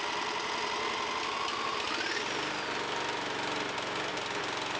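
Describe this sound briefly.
Weed Eater push mower's small engine pull-started and running on straight starting fluid in the fuel tank: two short cranking pulls.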